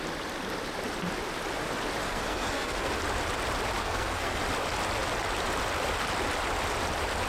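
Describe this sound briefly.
Shallow mountain river running over a bed of rounded stones.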